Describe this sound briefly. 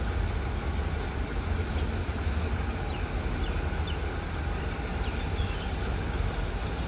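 Diesel-electric locomotive engine running steadily with a deep low rumble and a few steady humming tones above it.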